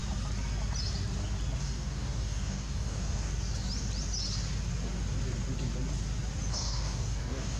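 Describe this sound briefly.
Outdoor ambience.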